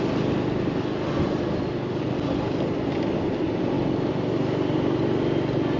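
Steady drone of engines and road noise in city street traffic, with an engine hum that grows a little stronger in the second half.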